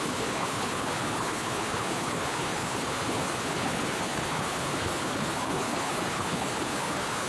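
A mountain river rushing over boulders: a steady rush of white water that cuts in just after the start and holds even throughout.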